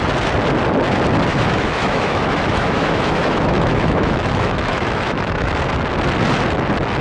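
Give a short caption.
Strong wind blowing across the microphone, a loud, steady rushing noise.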